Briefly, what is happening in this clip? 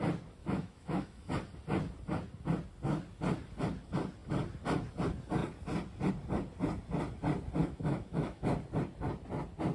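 Steam locomotive pulling a train away, heard from a carriage window: a low steady hiss.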